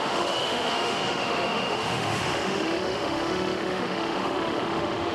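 Road traffic on a city street: cars, a van and motorbikes driving past, a steady, loud mix of engine and tyre noise.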